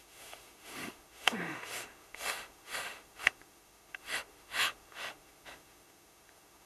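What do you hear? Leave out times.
Scratchy rubbing and rustling close to the microphone, like a sleeve or glove brushing past.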